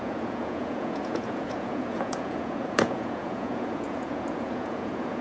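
Two sharp clicks about two and a half seconds apart, preceded by a few faint ticks, from small makeup items being handled, over a steady hiss.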